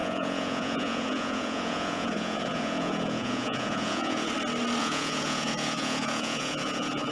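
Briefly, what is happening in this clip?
Electric-motor-driven wood sawdust machine running under load, its rotating blades cutting wood logs into sawdust: a loud, steady mechanical din with a humming drone.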